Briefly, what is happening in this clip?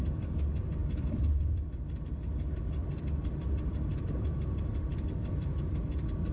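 Cab noise of an electric freight locomotive running along the line.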